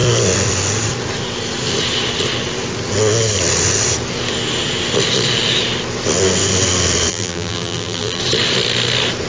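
American Bulldog puppy snoring in his sleep, a rumbling snore on each breath about every three seconds. The owner puts the snoring down to his pronounced overbite.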